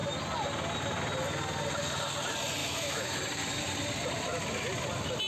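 Roadside din of a slow convoy of auto-rickshaws and jeeps, with the running of their engines under the talk and calls of many people. A few quick horn beeps sound near the end.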